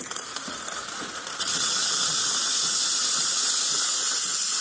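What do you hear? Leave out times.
Espresso machine steam wand opened into a cup to purge it before steaming milk.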